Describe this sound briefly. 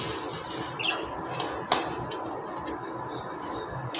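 Wire birdcage being handled at its base: scraping and rubbing, with four sharp clattering knocks.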